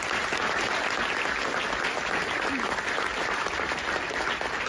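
Audience applause: many hands clapping at once in a steady, dense patter.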